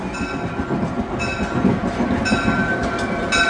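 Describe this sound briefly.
Commuter train of bilevel passenger cars rolling into a station, with steady high-pitched brake and wheel squeal and a run of regular wheel clicks over the rail joints.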